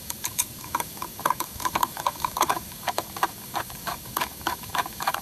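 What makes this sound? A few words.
screwdriver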